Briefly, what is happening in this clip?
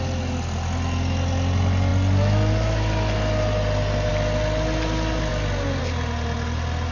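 Mathieu MC110 compact street sweeper running, its engine pitch rising and falling as it manoeuvres.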